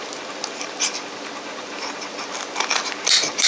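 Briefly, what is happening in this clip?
Kitchen scissors snipping through a raw broiler chicken's rib bones to separate the breast from the back. It is a series of about ten sharp, irregularly spaced snips.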